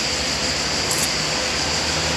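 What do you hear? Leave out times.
Steady street traffic noise.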